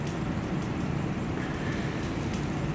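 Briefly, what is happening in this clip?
Steady low background rumble with faint scattered clicks.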